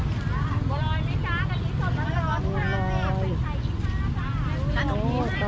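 Nearby voices of people talking in short phrases, over a steady low rumble.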